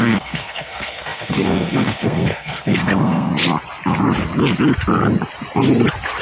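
Borador puppies and their Labrador mother play-fighting, giving irregular short growls, with a few sharp clicks among them.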